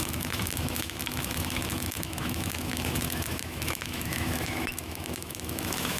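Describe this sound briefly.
Small wood campfire of kindling sticks burning hard, with dense crackling and frequent sharp pops.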